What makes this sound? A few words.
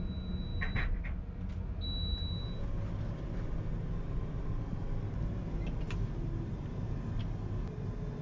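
diesel engine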